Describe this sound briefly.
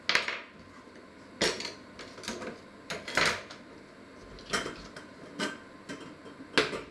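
Kitchen knives and utensils clinking and knocking as they are picked up and set down on a wooden worktop and cutting board: an irregular series of a dozen or so sharp knocks.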